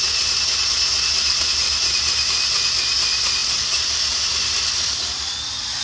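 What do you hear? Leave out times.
Cordless drill driving a long auger bit into the ground, the motor whining steadily under load.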